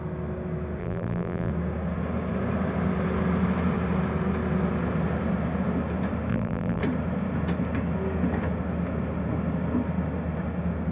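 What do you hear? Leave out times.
Tata Hitachi crawler excavator's diesel engine running steadily under digging load, swelling a little at times as the hydraulics work.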